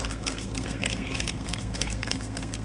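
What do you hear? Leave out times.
Irregular small clicks and crinkling of hands handling RC car parts and small hardware, over a steady low hum.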